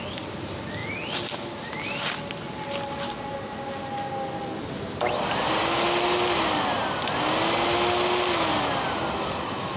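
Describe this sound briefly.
Vacuum cleaner running a plastic-bottle bee vacuum that sucks bees off the comb.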